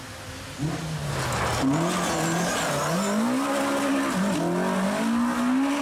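Rally car's engine revving up and down repeatedly as the car slides off the gravel stage and rolls onto its side, over loud noise of tyres and gravel. The engine sound comes in suddenly about half a second in.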